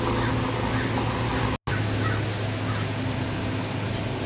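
Steady low hum of an idling vehicle engine, with a brief total dropout of the sound a little under two seconds in.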